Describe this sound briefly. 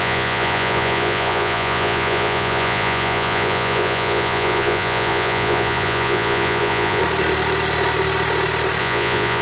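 Black & Decker jigsaw cutting through a cabinet shelf.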